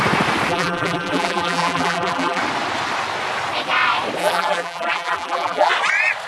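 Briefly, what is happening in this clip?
Crowd cheering.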